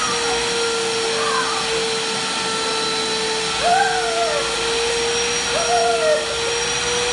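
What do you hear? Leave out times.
Vacuum cleaner running steadily, a constant hum and rushing hiss with a thin high whine from its motor.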